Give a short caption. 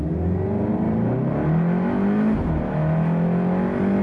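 SEAT Leon Cupra 300's turbocharged 2.0-litre four-cylinder pulling hard under full throttle in a launch with traction control off.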